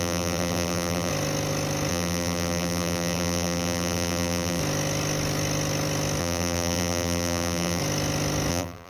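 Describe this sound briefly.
Capsule coffee machine's pump running with a steady hum while it brews into a mug.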